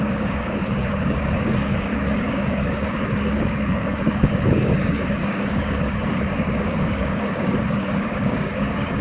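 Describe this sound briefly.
A steady mechanical hum with a whooshing noise underneath, like a motor running, with a couple of faint clicks.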